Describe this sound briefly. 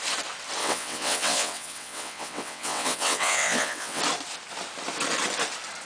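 A Newfoundland dog ripping and rustling brown wrapping paper and hay as it tears open a parcel, in irregular bursts of tearing with quieter rustling between.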